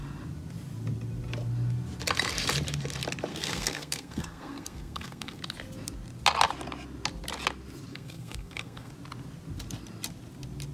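Gel polish bottles and a plastic tray being handled: scattered clicks and crackly rustling, with a louder knock about two-thirds of the way in, over a low steady hum.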